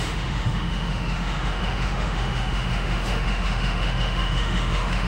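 Class 35 Hymek diesel-hydraulic locomotive's Maybach MD870 V16 diesel engine running steadily as the locomotive rolls slowly into the platform, the rumble growing slightly louder as it approaches.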